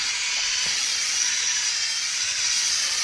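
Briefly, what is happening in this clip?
LEGO Mindstorms NXT servo motors whining through their gear trains as the small robot drives and turns on its own.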